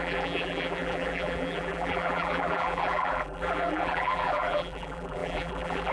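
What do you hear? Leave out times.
A crowded flamingo colony calling: a dense chorus of goose-like honking and gabbling that swells and eases by turns.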